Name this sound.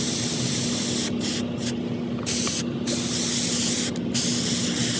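spray paint can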